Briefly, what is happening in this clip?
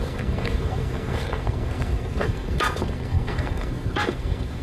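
A wooden spatula stirring food in a large aluminium pot.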